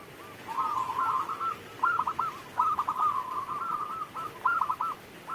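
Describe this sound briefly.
Zebra dove (perkutut) singing.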